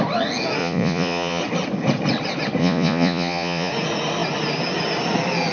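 Tractor engine running, with a high, wavering whine over it.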